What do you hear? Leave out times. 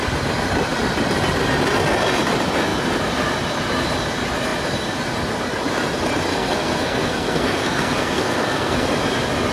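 Coal train's cars rolling past at speed: a loud, steady rumble of steel wheels on rail, with thin, faint squealing tones riding over it.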